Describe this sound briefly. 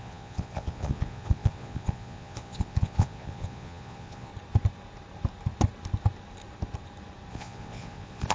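Typing on a computer keyboard: irregular key clicks in short runs, over a faint steady hum.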